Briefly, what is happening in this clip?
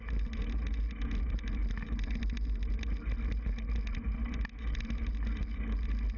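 Mountain bike riding over a dirt singletrack, heard through a bike-mounted GoPro: a loud, steady low rumble of wind and trail vibration, with many small knocks and rattles from bumps.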